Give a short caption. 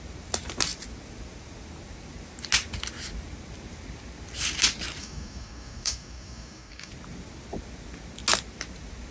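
Thin plastic zip bags of diamond-painting drills crinkling now and then as a strip of them is handled and pulled along.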